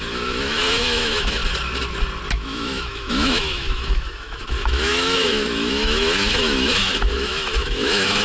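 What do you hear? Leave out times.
1997 Honda CR250's single-cylinder two-stroke engine revving up and down while the dirt bike is ridden along a rough trail.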